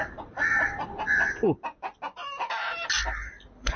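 Domestic hen clucking, short calls repeating about every half second and then more scattered. There is a single sharp clap or tap near the end.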